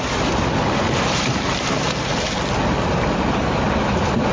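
Steady noise of a sportfishing boat's engine and water washing against the hull, with splashing beside the boat where a hooked fish is being led in on the line.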